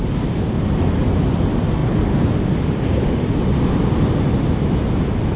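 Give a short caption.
Surf breaking and washing up a sandy beach, a steady rush of noise, with wind buffeting the microphone.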